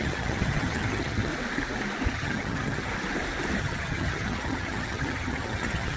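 Steady rush of flowing stream water, with irregular low rumbles on the microphone.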